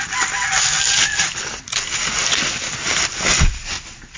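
Bubble wrap and kraft paper crinkling and rustling as a parcel is unwrapped by hand, with a soft thump about three and a half seconds in.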